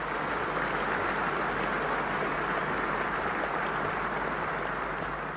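Large audience applauding: a steady wash of clapping that swells up at the start and dies down toward the end.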